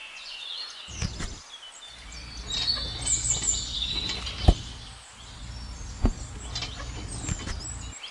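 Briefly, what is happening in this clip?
Small clicks and taps of metal pins and plastic hitch parts being handled as a toy blade attachment is pinned to a miniature tractor's hitch, with birds chirping repeatedly and a low rumble that cuts in and out.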